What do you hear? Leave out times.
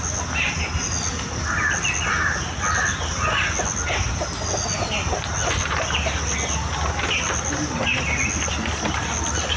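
Outdoor rural background of birds and insects.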